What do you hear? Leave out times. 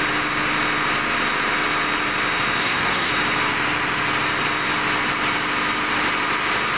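Ship's auxiliary diesel generator sets running in the engine room: a loud, steady machinery din with a few constant whining tones over it.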